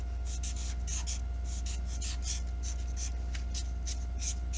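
Black felt-tip marker drawn over paper in short, quick strokes, a scratchy swipe about three times a second, as pattern lines are inked in. A steady low hum runs underneath.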